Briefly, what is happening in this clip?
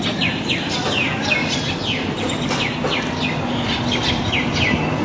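Birds chirping.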